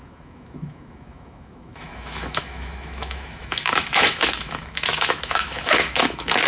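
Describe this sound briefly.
Plastic vacuum pack of sliced raw ham crinkling as it is handled.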